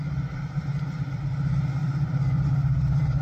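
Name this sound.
diesel locomotive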